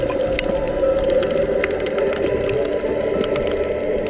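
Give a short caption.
Underwater ambience over a coral reef, picked up by a submerged action camera: a steady muffled hum with many scattered sharp clicks throughout.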